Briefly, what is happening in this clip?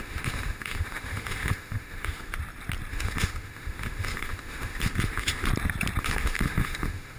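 Mountain bike riding down a dirt forest trail: tyres rumbling over the ground, with repeated sharp clacks as the bike jolts over bumps and roots.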